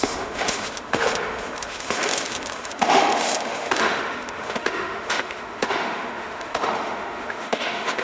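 Sharp knocks or blows repeating evenly, about one a second, over a steady background hiss.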